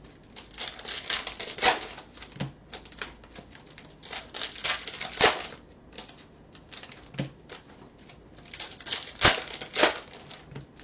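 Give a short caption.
Bowman Chrome baseball cards being flipped through by hand, the cards snapping against the stack in sharp, irregular clicks, with some crinkling between them.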